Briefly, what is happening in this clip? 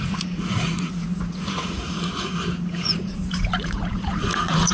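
Fishing reel and rod being handled.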